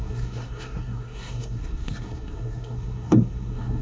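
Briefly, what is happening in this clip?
Trading-card pack being handled and torn open: a few light clicks and slides of cards.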